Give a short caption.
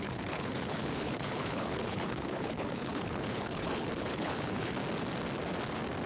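Wind buffeting the phone's microphone: a loud, steady rumble with no gaps.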